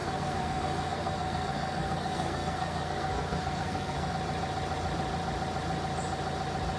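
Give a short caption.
Level crossing warning alarm sounding one steady, unbroken tone at its reduced night-mode volume, with a low engine hum beneath it.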